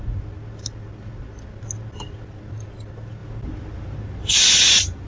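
A few faint, small clicks from a precision screwdriver driving the screws of a tablet's plastic frame, then, about four and a half seconds in, a short hiss of an aerosol cleaning spray sprayed into a tissue.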